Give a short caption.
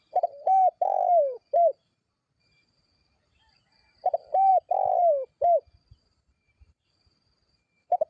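Spotted dove cooing.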